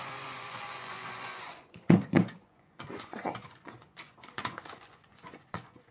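Cordless power drill driving a screw out of a DVD player's casing, a steady whirr for about two seconds whose pitch sags slightly. Two knocks follow, then light clicks and rattles of the metal and plastic parts being handled.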